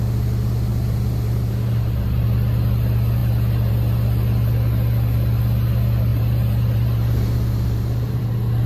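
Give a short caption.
Steady drone of the PJC-2 Harlow's piston engine and propeller heard from inside the cockpit in cruise flight, with a deep steady hum. The level dips slightly a few times and comes back.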